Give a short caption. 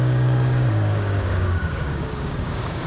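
Small boat's outboard motor running steadily.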